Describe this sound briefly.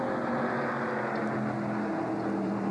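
Stock car V8 engines idling steadily on pit road, a loud, even engine note throughout.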